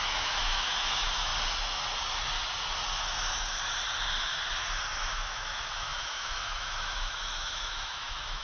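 Steam locomotive letting off steam: a steady hiss that slowly fades.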